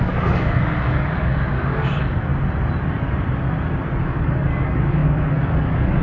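Steady low rumble and hiss of outdoor background noise.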